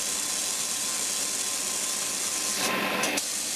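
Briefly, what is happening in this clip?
Airbrush spraying paint, a steady hiss of air, over the continuous run of a spray booth's extraction fan.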